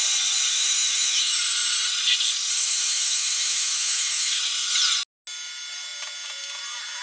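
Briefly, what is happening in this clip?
Milling machine end mill cutting a slot in a metal fly cutter body.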